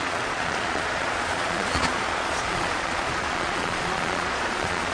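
Steady rain falling, an even hiss, with a brief click about one and a half seconds in.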